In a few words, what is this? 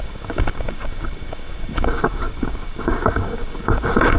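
underwater clicks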